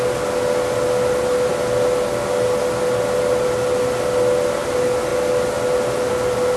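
A steady mid-pitched tone that holds one pitch without change, with fainter higher tones above it.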